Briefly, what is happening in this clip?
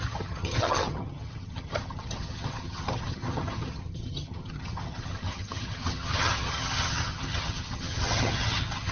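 Soaked sponges squeezed and kneaded by hand in thick soap foam.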